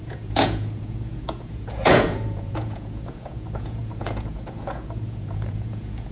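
Sewing machine fitted with an Accustitch stitch regulator making only a few isolated stitches: two sharp clicks about a second and a half apart, then faint scattered ticks over a low steady hum. The spring-loaded factory free-motion foot presses on the fabric so it can hardly be moved, and the regulator stitches only sporadically.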